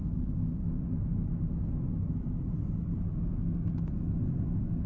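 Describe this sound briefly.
Car driving on a winding road, heard from inside the cabin: a steady low rumble of engine and tyre noise.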